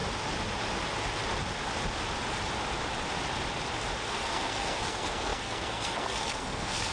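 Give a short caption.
Surf breaking and washing up the beach, with heavy wind rumble on the microphone.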